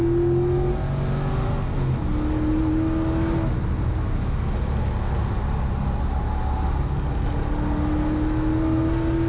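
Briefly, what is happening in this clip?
LS V8 engine of a Mazda Miata race car, heard from inside the cockpit at speed on a circuit. The engine note climbs in pitch in several long pulls, broken by short drops.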